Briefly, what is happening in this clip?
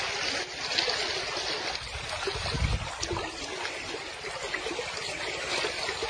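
Shallow river water rushing steadily past the traps, a continuous rush of flowing water, broken by a couple of abrupt cuts.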